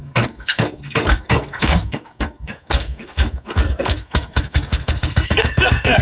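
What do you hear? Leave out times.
Lanz Bulldog tractor's single-cylinder two-stroke hot-bulb engine starting up: a few uneven knocks that quicken into a fast, even chug as it catches and runs.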